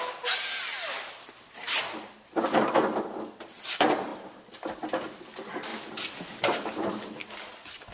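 Makita cordless caulking gun running in stops and starts as it pushes out a bead of 3M 5200 marine sealant, with clicks and handling noise between runs.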